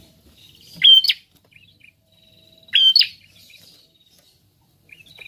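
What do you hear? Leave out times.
Caged rufous-headed prenjak calling.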